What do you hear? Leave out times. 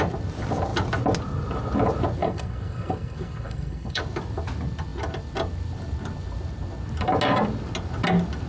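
Wrenches clinking and clicking against a brake-line fitting, with a few sharp metallic knocks as a brake-line retaining clip is hammered into place.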